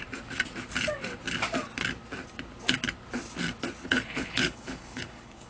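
A string of irregular light clicks and taps, like small objects being handled on a workbench, about three or four a second, dying away about five seconds in.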